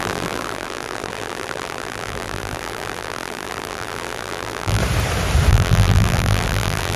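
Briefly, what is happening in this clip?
Heavy rain falling steadily.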